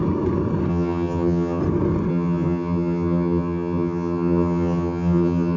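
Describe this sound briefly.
Gas forge burner running with a steady rushing noise.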